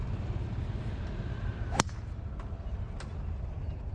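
A golf club striking a ball: one sharp crack about one and a half seconds in, with fainter clicks after it, over a steady low rumble.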